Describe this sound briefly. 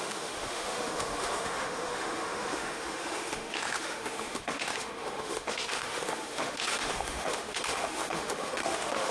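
Skateboard wheels rolling on smooth concrete.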